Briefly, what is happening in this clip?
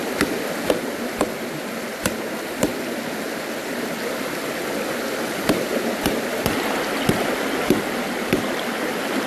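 Stream water running steadily over rocks.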